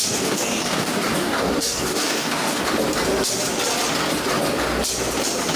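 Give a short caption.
Produce packing line running: Newtec weigher and Ag-Pak Tiltousel rotary bagger, with small green fruit dropping through the chute into mesh bags.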